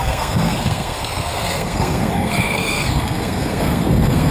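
Wind buffeting the microphone, a gusty low rumble that swells near the end, with a brief faint high whine a little past halfway.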